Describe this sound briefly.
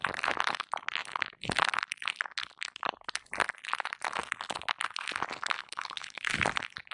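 Hands rubbing and scrunching foam over bubble wrap.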